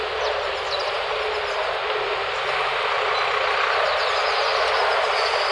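Steady outdoor noise, an even hiss, with a few faint bird chirps.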